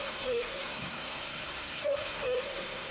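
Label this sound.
bird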